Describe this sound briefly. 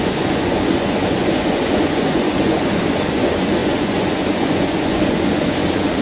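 Small forest stream cascading between boulders into a rock pool: a steady, unbroken rush of falling water.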